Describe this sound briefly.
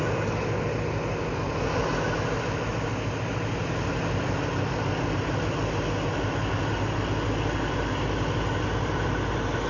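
Freight train pulled by two TCDD DE 24000 diesel-electric locomotives, the engines' steady low drone carrying on as the loaded wagons roll past close by.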